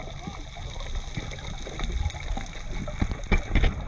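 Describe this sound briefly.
Underwater sound through an action camera.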